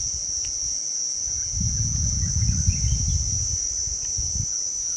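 Insects droning steadily at a high pitch, with a low rumble for about three seconds in the middle.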